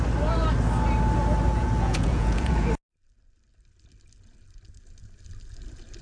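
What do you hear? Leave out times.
Wind buffeting the phone's microphone over the steady rumble of a motorboat under way, with indistinct voices.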